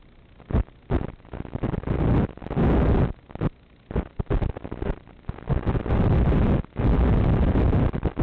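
Hiss from an analog FPV video receiver's audio channel, broken by loud bursts of harsh static. The bursts cut in and out, some brief and some about a second long, as the video link from the quadcopter weakens and breaks up.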